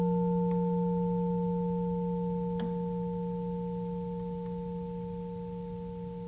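Final chord of a Musser vibraphone left to ring, its steady tones fading slowly into silence.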